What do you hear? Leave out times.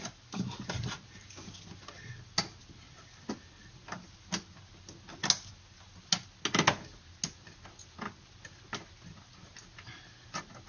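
Scattered small clicks, taps and light rattles of hands handling hoses and metal hose clamps.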